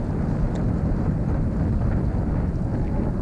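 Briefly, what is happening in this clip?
Wind buffeting the microphone, a steady low rumble.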